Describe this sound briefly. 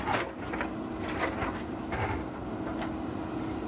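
JCB backhoe loader's diesel engine running steadily under load, with irregular knocks and cracks as the bucket scrapes and breaks into rock.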